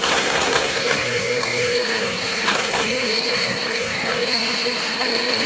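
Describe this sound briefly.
Upright vacuum cleaner running on carpet with a steady motor whine. Beads, sequins and coins clatter and rattle as they are sucked up, many sharp clicks over the hum.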